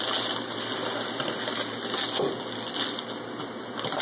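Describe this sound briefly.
Plastic air-cushion packaging crinkling and crackling as hands handle it and pull it away, with scattered sharper crackles.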